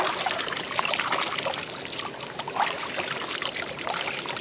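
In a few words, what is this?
water splashing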